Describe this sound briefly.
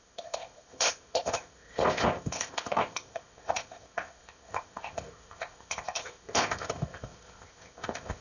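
Irregular clicks, taps and knocks of hands and tools working on small parts as a panel meter is taken out of a bench power supply's front panel.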